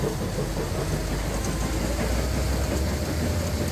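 Iveco T-Way tipper truck's diesel engine pulling under load as the truck sets off up a gravel ramp with a heavily loaded semi-trailer; a steady whine joins about two seconds in.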